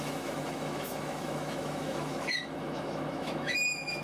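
Volvo B9TL double-decker bus's six-cylinder diesel engine running steadily, heard from inside the passenger saloon with interior rattle. A brief high chirp sounds about halfway through, and a short high ringing tone near the end.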